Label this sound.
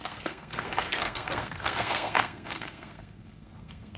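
plastic bag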